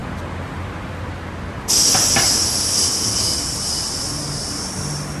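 Loud hiss of rushing air from a hose held to a man's navel. It starts suddenly about two seconds in, with two quick clicks at its start, then fades slowly and cuts off near the end.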